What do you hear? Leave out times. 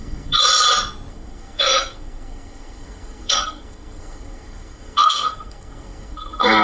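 Ghost box (spirit box) sweeping through radio stations.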